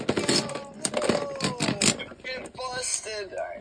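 Beyblade spinning tops striking each other and the plastic stadium in a run of sharp clicks, thickest in the first two seconds, under low voices.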